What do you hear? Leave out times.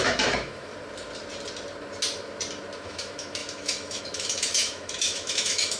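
Pots, lids and utensils clattering and knocking on and off as they are handled at a kitchen sink.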